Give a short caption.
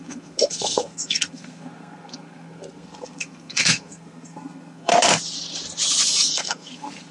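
Sheets of kraft cardstock being handled on a cutting mat: rustling and sliding paper in short stretches, with several sharp taps and clicks as the sheets and tools are set down.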